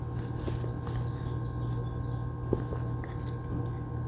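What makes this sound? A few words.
room tone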